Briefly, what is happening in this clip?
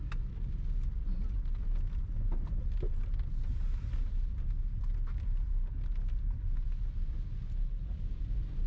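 Steady low rumble of road and wind noise inside a moving car's cabin, tyres running on a wet road.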